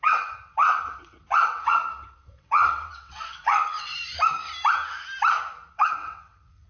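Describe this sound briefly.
Samoyed puppy barking at a stool being pushed around: short, sharp, high-pitched barks in bursts.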